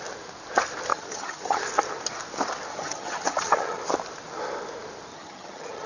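Footsteps through forest undergrowth: irregular crunches and rustles of leaf litter and plants underfoot.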